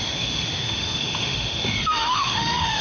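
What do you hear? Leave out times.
Steady high-pitched drone of insects, with a fast pulsing chirp above it early on and faint bird chirps.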